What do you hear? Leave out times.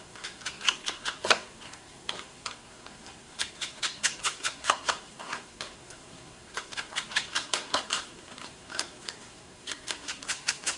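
Inked foam sponge swiped along the edges of a piece of cardstock.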